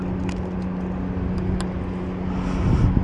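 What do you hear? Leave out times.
Wind and water noise with a steady low hum throughout.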